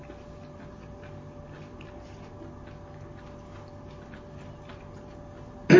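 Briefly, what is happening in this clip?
A person eating.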